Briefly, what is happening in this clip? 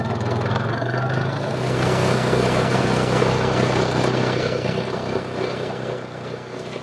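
Honda quad bike engine catching and settling into a steady running note.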